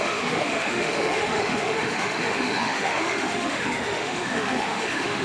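Weaving looms running in a weaving shed: a steady, dense mechanical clatter that does not let up.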